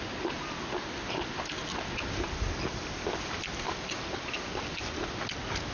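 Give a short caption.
Close-up chewing of a crunchy golden apple snail salad (koi hoi cherry): a run of short, sharp, irregular crunches.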